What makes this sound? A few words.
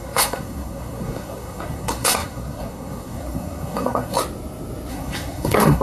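cooking pot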